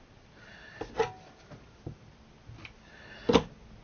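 A few light taps and clicks as small craft pieces and tools are handled and set down on a cutting mat, the loudest near the end.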